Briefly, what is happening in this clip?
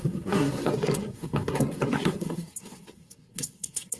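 Ratchet tie-down strap being hooked to a car's rear axle and cranked tight: metal hooks and the ratchet buckle clatter and click irregularly.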